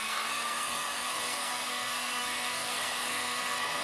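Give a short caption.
A few knocks of handling.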